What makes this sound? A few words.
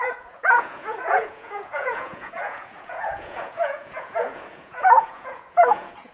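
dog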